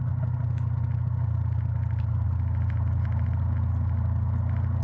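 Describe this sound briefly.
Engine of the camera's vehicle running steadily while driving on the road, a low even hum.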